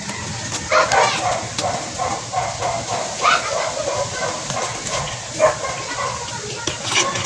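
A dog barking several times in short separate barks, the loudest about a second in.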